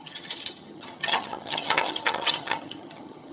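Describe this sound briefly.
Light clicks and knocks as steel tubing is set in the vise.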